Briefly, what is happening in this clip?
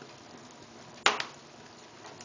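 Log fire burning in a fireplace.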